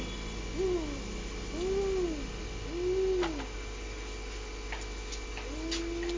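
A series of soft hooting calls, each a single tone that rises and falls and lasts about half a second, with a longer, steadier one near the end.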